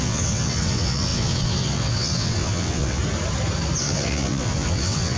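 Steady low rumble of distant road traffic, with faint high chirps above it and a single soft click near the end.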